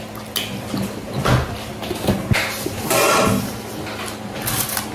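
Eating sounds of people eating steamed chicken momos: chewing and lip smacks with scattered small clicks and taps, and one louder, short breathy rush about three seconds in.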